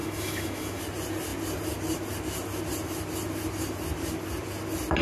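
Wooden rolling pin rolling out paratha dough on a marble rolling board: a steady rubbing, stroke after stroke, with a short thump at the start and a sharper knock near the end.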